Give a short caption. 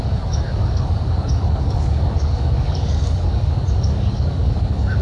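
Wind rumbling steadily on the microphone, with faint, short bird chirps scattered through.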